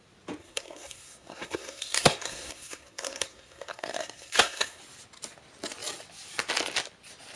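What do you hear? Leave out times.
A cardboard case being opened by hand, with sharp snaps and rips.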